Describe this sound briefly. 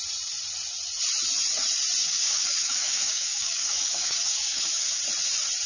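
Chopped tomatoes and shallots sizzling in hot sesame oil in a pan.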